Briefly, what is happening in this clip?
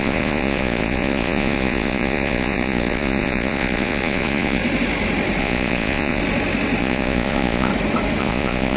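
Farmtrac 6055 tractor's diesel engine running steadily under load as it drives a PTO-powered soil loader, mixed with the loader's conveyor working and earth pouring off it into a trolley.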